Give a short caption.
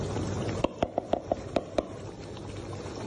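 Thick red sauce bubbling and sizzling in a wok, stirred now and then with a wooden spatula.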